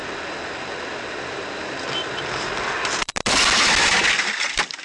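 Road and vehicle noise: a steady rush that jumps abruptly louder about three seconds in.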